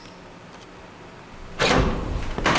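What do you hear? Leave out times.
A door opening.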